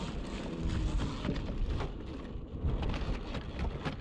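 Dirt-bike tyres knocking and crackling over a stack of felled timber logs: many sharp clicks and knocks over a rough rumble.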